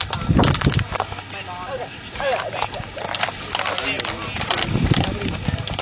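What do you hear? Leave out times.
Indistinct voices of people talking in the background, with scattered sharp clicks and knocks over a steady low hum.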